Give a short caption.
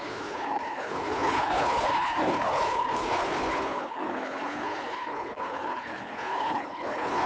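Car drifting: the tyres squeal in a long, steady squeal while the engine revs rise and fall over and over.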